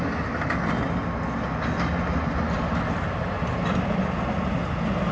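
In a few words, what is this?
diesel locomotive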